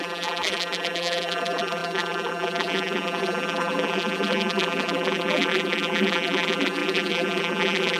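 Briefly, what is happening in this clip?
Cooling fan of an argon ion laser setup running steadily, a rushing hum with a low drone and its octave above.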